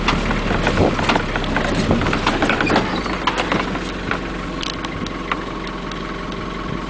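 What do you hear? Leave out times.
Safari vehicle's engine idling with a steady low hum.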